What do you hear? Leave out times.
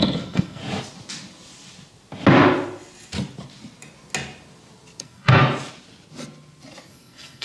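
Knocks and thunks of a plywood cabinet and its lid being handled, the lid swung open and shut on its gas lift strut, with small clatter in between.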